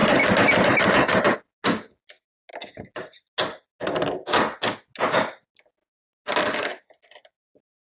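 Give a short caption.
A Herzberg double-barrel bassoon reed profiler cutting cane: its blade scrapes the cane in rapid clicking strokes as the carriage is worked back and forth.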